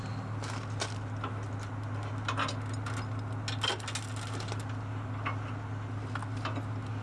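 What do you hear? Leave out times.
Steel trailer safety chains clinking and rattling as they are unhooked from the hitch, a scatter of sharp metallic clinks, over a steady low hum.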